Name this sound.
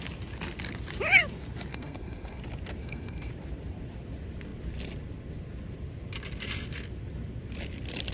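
cat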